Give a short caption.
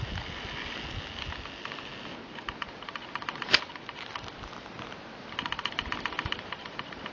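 Wind buffeting the camera microphone.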